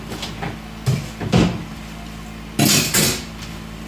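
A plate and cutlery knocking and clattering as they are thrown away: a few light knocks with one sharp knock about one and a half seconds in, then a rougher, noisier clatter about three seconds in.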